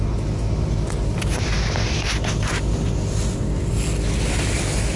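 Steady low rumble with a constant hum, typical of a railway works train's diesel engine running, with a few sharp clicks and scuffs between about one and three seconds in and a brief hiss near the end.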